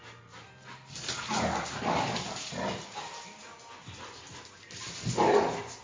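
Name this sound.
dog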